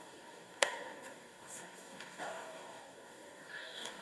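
A single sharp knock about a second in, ringing on in the large, echoing church, over the low murmur of a seated congregation; brief voices near the end.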